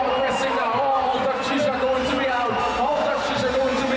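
A male race announcer's voice calling the race over the arena's public address, talking continuously.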